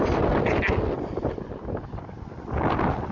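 Wind buffeting the microphone in gusts: strong at first, easing off about two seconds in, then picking up again.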